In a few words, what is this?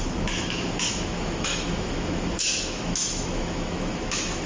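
torque wrench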